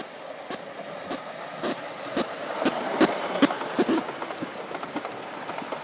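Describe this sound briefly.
Gauge 1 model Q1 locomotive and a long rake of model coaches running past on garden railway track: a rumble of wheels on rails with regular clicks.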